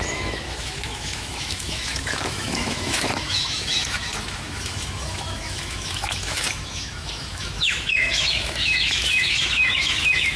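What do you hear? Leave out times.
Catfish writhing in shallow mud and water, with scattered sharp wet smacks as they flop against each other.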